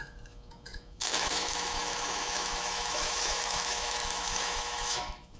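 Electric arc welding a steel rod handle onto a steel tank shell: a steady hiss that starts abruptly about a second in, runs about four seconds and cuts off, after a few faint clicks.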